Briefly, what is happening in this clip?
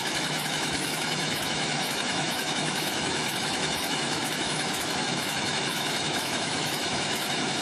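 Pillow packaging machinery running, a steady, dense mechanical hum with a whine on top, unchanging throughout.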